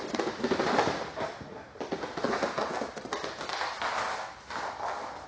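A large dog's claws clicking and scrabbling on a hard concrete floor as it runs out and back on a retrieve, with scattered taps and knocks.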